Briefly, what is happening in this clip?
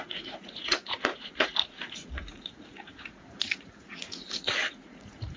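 Close-miked eating sounds: a person chewing mouthfuls of rice with fried onions, with irregular crunches, wet mouth clicks and smacks in clusters.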